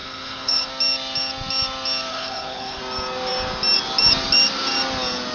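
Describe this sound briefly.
Electric motor and propeller of a homemade RC model plane whining overhead, several tones sliding up and down in pitch as it flies about.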